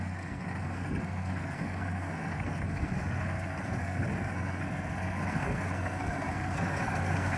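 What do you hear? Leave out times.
Kubota DC-70 combine harvester's diesel engine and threshing machinery running steadily while it cuts rice, with a constant low engine hum under a broad mechanical rattle.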